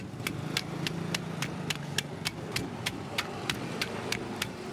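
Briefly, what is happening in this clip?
Cleaver blade scraping the scales off a giant grouper.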